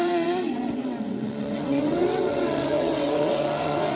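Kartcross buggy engines revving hard on a dirt race track, the pitch rising and falling repeatedly as the drivers accelerate and lift.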